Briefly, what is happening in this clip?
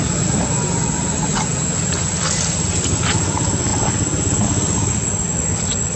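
Steady high-pitched insect drone over a constant low rumble, with scattered short clicks and snaps.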